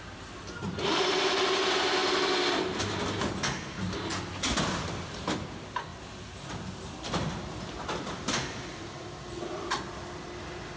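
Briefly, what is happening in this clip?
Automatic plastic-film winder running a reel change.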